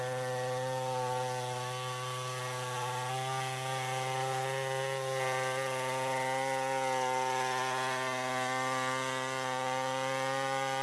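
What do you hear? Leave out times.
Stihl 070 two-stroke chainsaw running steadily while cutting into a thick tree trunk.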